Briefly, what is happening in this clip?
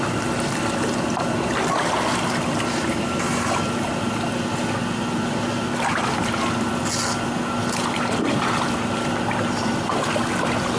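Dogs wading and swimming in a swimming pool: water sloshing and trickling.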